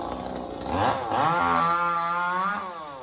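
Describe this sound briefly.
Two-stroke chainsaw revving and cutting into trembesi (rain tree) wood, its pitch wavering as it bogs under load.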